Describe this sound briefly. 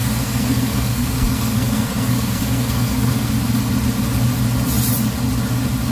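Tomato-onion masala with paneer sizzling in a hot nonstick frying pan as it is stirred.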